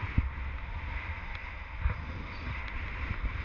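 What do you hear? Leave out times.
Skis hissing through deep powder snow on a fast downhill run, mixed with a steady low rumble of wind buffeting a helmet-mounted action camera.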